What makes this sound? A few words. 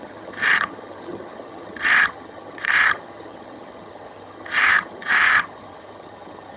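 frog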